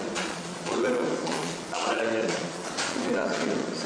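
A man speaking Tamil into a microphone, giving a speech in phrases about a second long with short pauses.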